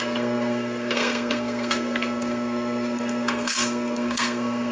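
Steady low electric hum. About three-quarters of the way through there is a short scratchy rustle, followed by a single sharp click.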